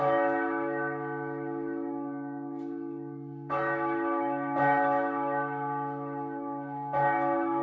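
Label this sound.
church bell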